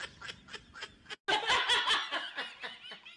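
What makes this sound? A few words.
laughter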